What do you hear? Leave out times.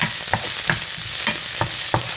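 Chopped onion, garlic and chilli sizzling in hot oil in a ceramic-coated pan, stirred with a wooden spoon that clicks and scrapes against the pan.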